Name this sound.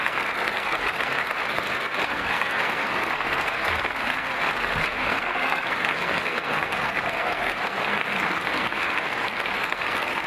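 audience applause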